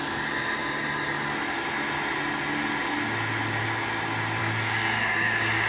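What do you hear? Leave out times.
Handheld hair dryer running steadily on its low setting, blowing air over wet watercolor paper to dry the paint. The rush of air swells and eases slightly as the dryer is moved about over the paper.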